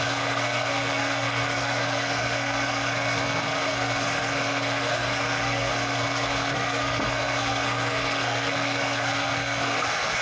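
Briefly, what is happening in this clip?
Electric heat gun blowing steadily.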